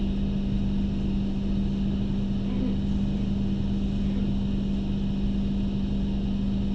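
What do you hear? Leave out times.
MTR Light Rail Phase I car running along the track, heard from inside the passenger cabin: a steady low hum over even running noise.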